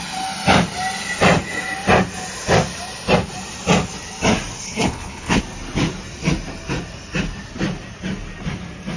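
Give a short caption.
Steam locomotive 9351 starting its train away.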